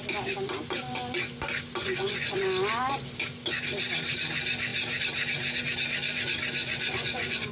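Butter and cooking oil sizzling and bubbling in a metal wok while a metal spoon stirs and scrapes through it. The sizzle grows stronger about three and a half seconds in and eases off near the end.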